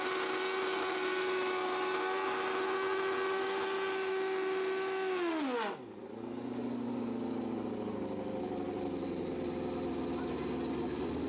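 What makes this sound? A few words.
motorcycle engine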